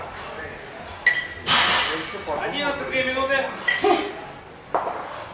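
Two competition kettlebells worked through a long-cycle (clean and jerk) rep: a metallic ping as the bells knock together, and the lifter's sharp, forceful exhales on each effort. Voices talk in the background.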